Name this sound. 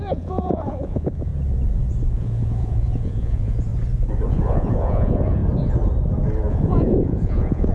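horse hooves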